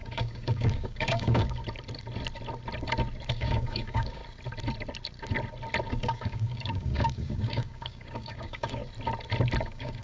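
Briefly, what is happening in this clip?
Choppy water slapping and splashing against the bow of a plastic sit-on-top kayak as it is paddled, in constant irregular splashes, with wind rumbling on the microphone.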